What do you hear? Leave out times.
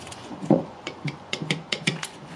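Handling noise of small metal wrench parts in nitrile-gloved hands: quick light clicks and ticks.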